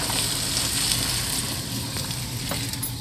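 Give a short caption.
Steady low hum of a moving car: engine and road noise, with a few faint clicks.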